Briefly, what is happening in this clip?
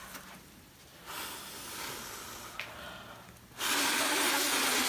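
A person blowing by mouth across wet acrylic paint to push a poured cell out into a bloom.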